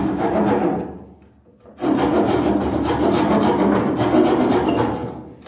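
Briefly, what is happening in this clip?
Hand saw cutting slots into a softwood block held in a vise.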